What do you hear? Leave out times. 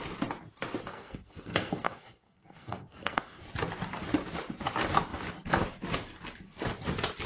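Packaging rustling and crinkling as hands rummage in a cardboard box.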